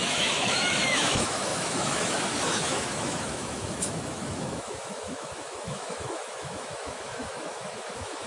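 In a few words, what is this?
ocean surf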